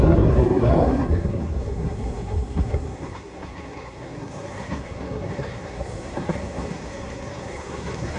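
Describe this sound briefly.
SE9 passenger train running on the track with a steady low rumble.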